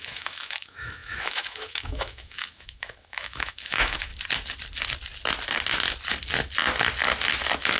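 Bubble wrap crinkling and crackling as it is pulled off by hand: scattered crackles, sparse at first and denser from about halfway in.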